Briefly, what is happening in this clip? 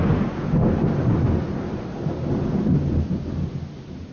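Thunder rumbling.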